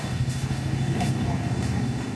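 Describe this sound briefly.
Street traffic.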